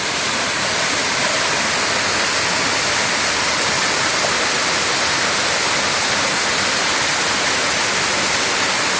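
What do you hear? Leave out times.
Rushing water of a rocky stream and a small waterfall spilling over stone ledges: a steady, even rush.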